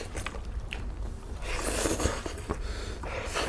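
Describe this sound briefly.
Close-up eating sounds of two people eating rice and chicken curry by hand: chewing and biting.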